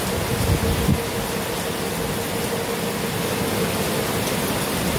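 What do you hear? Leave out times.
Steady background hiss of noise.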